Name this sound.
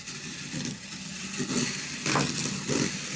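toy robot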